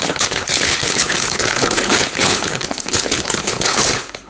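Foil-lined plastic food bag crinkling loudly as it is gripped and cut open with scissors, with a short lull near the end.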